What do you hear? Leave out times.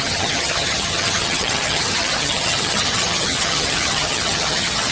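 Thin jets of water pouring steadily into basins of live shellfish, a constant splashing trickle.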